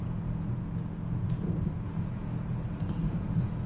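A handful of faint computer mouse clicks, spread a second or so apart, over a low steady hum.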